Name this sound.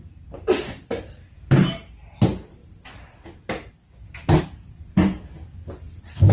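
exercise thumps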